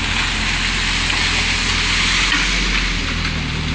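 Komatsu PC30 mini excavator working, its diesel engine running steadily under a constant crackling hiss, with one sharp click about two and a half seconds in.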